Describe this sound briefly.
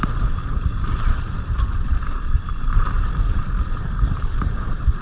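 Mountain bike ridden along a dirt singletrack, heard from the rider's camera: a steady low rumble of wind on the microphone and tyres on the trail, a constant buzzing hum, and frequent small rattles and knocks from the bike over bumps.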